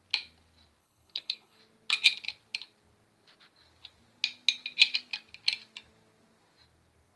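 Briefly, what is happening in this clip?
Metal spanner clinking and clicking against the oil drain plug of a vacuum pump as the plug is tightened after an oil drain, in uneven clusters of sharp metallic clinks.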